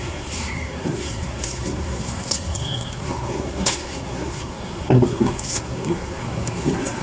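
Metal cutter snipping through the copper wire windings of a churning-machine motor's stator: a few scattered sharp clicks and clinks, the loudest about five seconds in.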